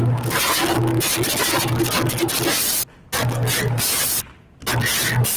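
Loud, harsh rasping noise with an on-and-off low hum, coming through a voice-chat call from one participant's microphone; it cuts out suddenly twice, about two and a half and four seconds in.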